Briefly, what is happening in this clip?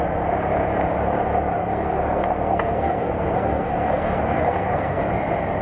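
Yamaha YBR125's 125 cc single-cylinder four-stroke engine running under a rider on a rocky dirt climb, with wind and ground noise.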